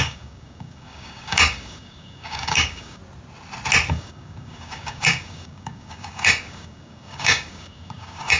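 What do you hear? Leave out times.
A large kitchen knife slicing through a crumbly solid bubble bar, one crisp crunching cut after another, each ending as the blade meets the cutting board.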